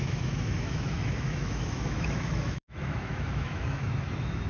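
Steady road-traffic noise, a continuous low rumble of vehicles, which cuts out for an instant about two and a half seconds in.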